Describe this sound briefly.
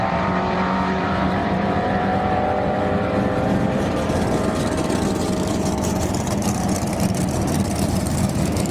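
Drag car's engine held at the starting line.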